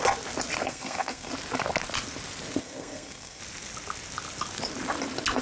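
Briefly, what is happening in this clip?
Close-miked eating sounds of grilled cheese: chewing, with many sharp clicks of chopsticks, the hot-sauce bottle and the grill pan over a light hiss.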